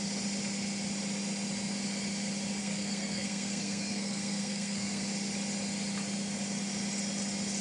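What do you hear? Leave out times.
Small engineer's lathe running steadily while cutting a brass cam blank: an even motor-and-drive hum with a continuous hiss above it.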